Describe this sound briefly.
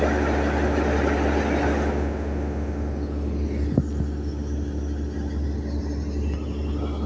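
Combine harvester's engine running steadily at work while its unloading auger pours threshed paddy into a trailer.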